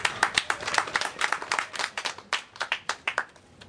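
A small audience clapping, the separate claps dying away near the end.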